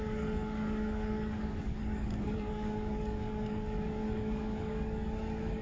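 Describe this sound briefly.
Car engine droning steadily at highway speed, heard from inside the cabin over tyre and road rumble.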